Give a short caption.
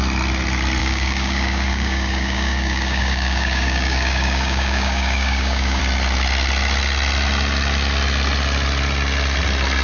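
Two-cylinder John Deere tractor engine working hard under load as it pulls a weight sled, with rapid even firing pulses.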